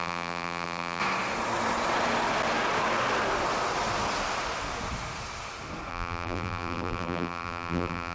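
An engine running steadily: a pitched hum over a noisy rush. The hum drops away after about a second and a half, and a few short low sounds come in over the last few seconds.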